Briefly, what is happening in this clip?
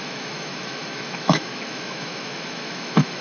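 Computer mouse clicking: four sharp, irregularly spaced clicks with a couple of fainter ticks between, over a faint steady hiss.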